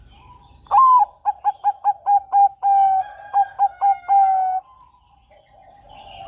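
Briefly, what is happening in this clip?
Bangkok-strain zebra dove (perkutut) cooing.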